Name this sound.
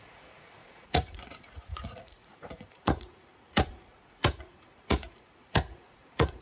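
axe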